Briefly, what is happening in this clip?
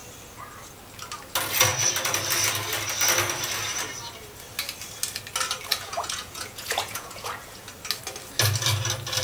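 Curds in whey being stirred by hand with a long stirring stick in a steel stockpot: liquid sloshing, with scattered light clicks and knocks of the stick against the pot.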